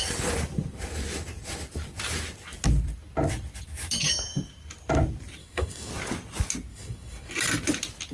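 Hand tools and metal engine parts being handled while tightening an alternator belt adjuster: scattered light clicks and knocks, with a brief metallic ring about four seconds in and a sharper click near the end.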